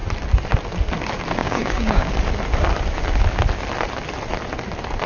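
Steady rain falling, with many sharp drop hits scattered irregularly through it.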